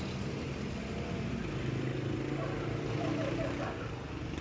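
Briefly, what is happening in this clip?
Jeepney's diesel engine running as it pulls away from the curb.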